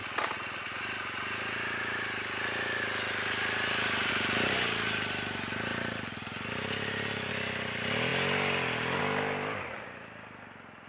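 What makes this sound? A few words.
motorcycle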